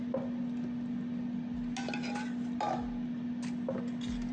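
Wooden spoon clinking and knocking against a saucepan and a metal baking pan while sauce is spooned over chicken wings: a handful of short knocks, the loudest about three seconds in. A steady low hum runs underneath.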